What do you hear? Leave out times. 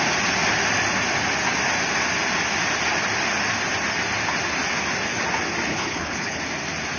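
Crushed-stone ballast pouring out of the bottom discharge chutes of hopper wagons onto the track bed as the train moves.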